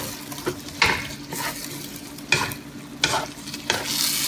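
Wooden spatula stirring pork belly, fish balls and fish cakes in sauce in a nonstick wok, knocking and scraping against the pan every half second to a second, over a light sizzle that swells near the end.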